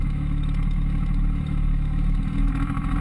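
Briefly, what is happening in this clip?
Single-cylinder DLE-30 two-stroke gas engine of an RC floatplane, heard close from on board.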